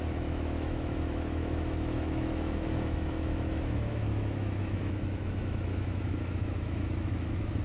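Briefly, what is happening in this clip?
ATV engine running steadily while riding along a road, a constant mid-pitched drone.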